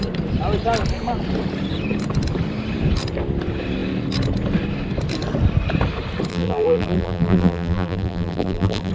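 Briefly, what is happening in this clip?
Wind buffeting the microphone over choppy water lapping against a small boat, with scattered light knocks and clicks.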